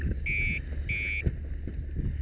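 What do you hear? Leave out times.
Firefighter overhauling a charred stud wall with a hand tool: scattered knocks, clatters and scrapes of burned wood and debris being pulled apart over a steady low hum.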